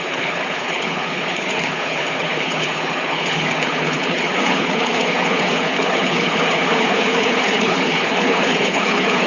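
Tokyo Metro Namboku Line subway train running through its tunnel, heard from on board: a steady rumble of wheels and running gear with faint rail clicks, growing a little louder toward the end.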